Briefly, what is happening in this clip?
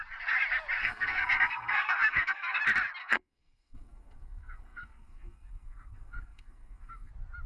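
Water sloshing as a Labrador swims, with wind on the microphone.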